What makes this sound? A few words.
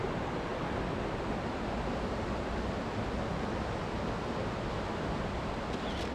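waterfall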